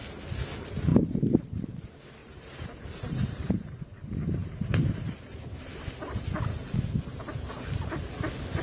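Mallard ducks calling softly on and off, in short irregular bursts.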